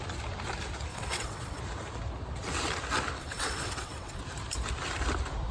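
Grapevine leaves and stems rustling as bunches of grapes are handled, with one sharp scissors snip about four and a half seconds in.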